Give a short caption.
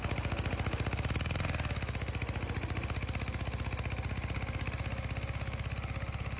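Mini tractor's engine running under load in a fast, even pulsing beat as it tows a trailer heavily loaded with sacks.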